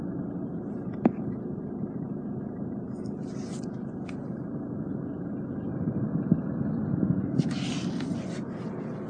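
VW Golf GTD's 2.0 TDI diesel idling, a steady low rumble heard inside the cabin. A single sharp click comes about half a second in, and there is a little handling rustle near the end.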